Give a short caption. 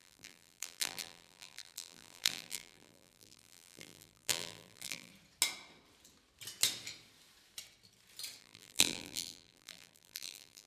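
High-heeled sandals stepping on loose mirror tiles, the glass clinking and clattering against the floor and each other under each step.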